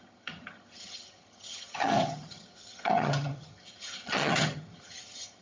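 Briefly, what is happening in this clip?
A series of clunks and knocks from handling the metal lathe and its pressure knurling tool with the chuck stopped: a few small ones.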